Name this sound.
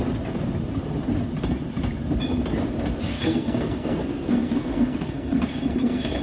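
train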